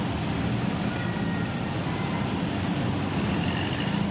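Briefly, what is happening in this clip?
Steady street traffic noise, with vehicle engines running in a busy town square.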